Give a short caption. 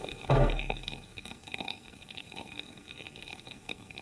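Wet coffee grounds in a paper filter in a pour-over dripper fizzing and crackling faintly as hot water drains through them.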